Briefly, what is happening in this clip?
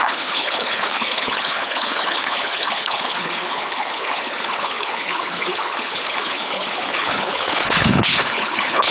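A brook running steadily, a constant rush of water.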